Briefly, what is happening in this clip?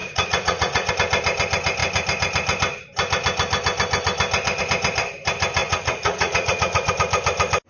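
Hydraulic breaker on an XCMG XE215C excavator hammering rock in rapid, even blows, stopping briefly a few times.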